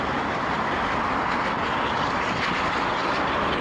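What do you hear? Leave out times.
Double-headed steam locomotives, an LMS Black 5 and Bulleid Battle of Britain Pacific 34067 Tangmere, working under steam with a dense exhaust sound. It grows somewhat louder as the train nears and passes close.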